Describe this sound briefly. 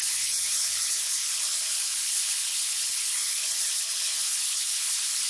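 Small handheld electric grinder trimming the excess edge off a fiberglass helmet shell.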